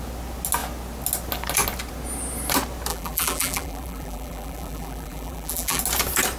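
Computer keyboard keystrokes in short irregular bursts of clicks, with a pause of about two seconds midway and a quicker run of keys near the end.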